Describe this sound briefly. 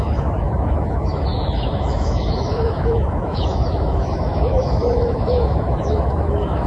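Wild birds calling outdoors.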